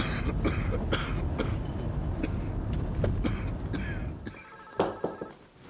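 A man coughing repeatedly in short fits over the steady rumble of a moving van. The rumble stops about four seconds in, and a brief knock follows in a quieter room.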